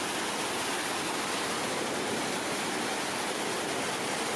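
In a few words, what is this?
surf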